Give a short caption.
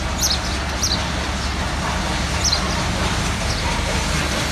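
Steam train running slowly into a station: a steady low rumble.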